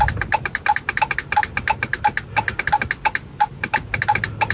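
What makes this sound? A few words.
hazard flasher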